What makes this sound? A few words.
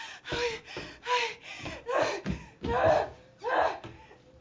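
breathing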